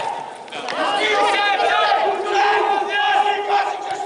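Several men shouting and calling out to each other during a football match, loud overlapping calls with a brief lull about half a second in.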